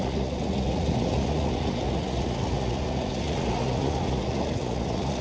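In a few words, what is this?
freight train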